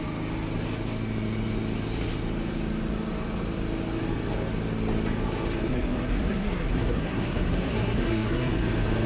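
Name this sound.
locomotive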